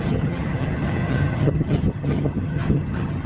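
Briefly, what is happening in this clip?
Double-stack intermodal well cars rolling past at close range: a steady rumble of steel wheels on rail, with irregular knocks and clatter as the wheels cross the track.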